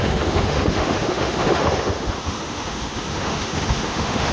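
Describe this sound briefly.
Boat engine running under way across choppy water, with wind rushing over the microphone.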